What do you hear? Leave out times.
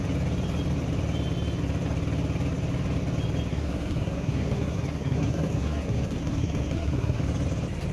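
Compressed-air paint spray gun hissing as paint is sprayed, over a steady low machine hum.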